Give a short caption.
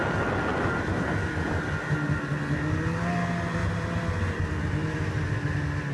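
Snowmobile running at trail speed with a dense rushing noise.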